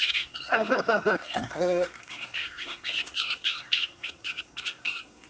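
Rapid, high-pitched squawking and chattering calls of bats during mating, the female resisting the male. A man laughs loudly about a second in.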